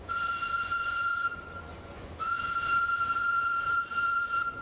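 Air whistle of a Romanian CFR class 060-DA diesel locomotive sounding two steady single-pitch blasts, a short one and then a longer one, with a hiss of air. Underneath runs the low rumble of the locomotive's Sulzer 12LDA28 diesel engine.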